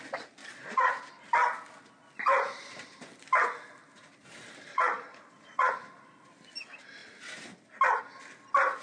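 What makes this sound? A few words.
dog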